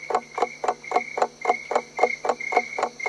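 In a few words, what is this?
cricket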